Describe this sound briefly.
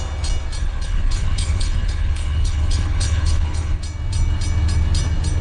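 Freight locomotive's air horn sounding a chord of several notes in separate blasts.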